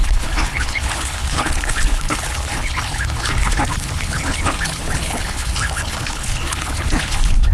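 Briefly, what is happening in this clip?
A flock of domestic ducks quacking while foraging in shallow floodwater.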